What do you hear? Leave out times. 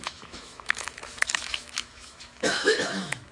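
Crinkly plastic candy wrapper being twisted and picked open by hand.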